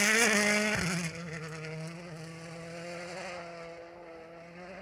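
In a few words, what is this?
rally car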